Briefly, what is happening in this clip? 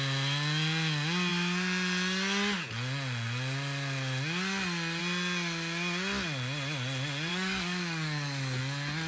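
Gas chainsaw making the felling cut through a standing pine trunk, running hard with its pitch sagging and recovering as it works the wood under load.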